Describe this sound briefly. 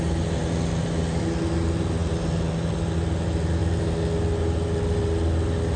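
A single-engine Cessna's piston engine and propeller at takeoff power, a loud steady drone heard inside the cabin during the takeoff roll and climb-out.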